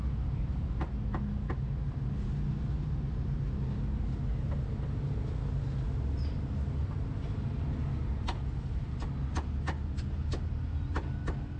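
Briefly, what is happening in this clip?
Cleaver chopping meat on a cutting board: sharp knocks scattered throughout.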